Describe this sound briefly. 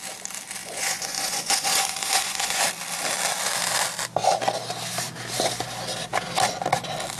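A disposable paper cup handled on a hard table.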